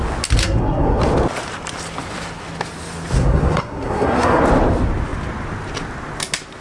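Metal poles of a Woods folding camp cot clicking and knocking as the cot is assembled, with the fabric rustling as it is pulled taut. A noisy low rumble runs underneath, easing and then swelling again about halfway through.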